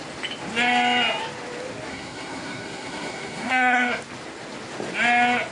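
Goat bleating: four separate calls, each about half a second long.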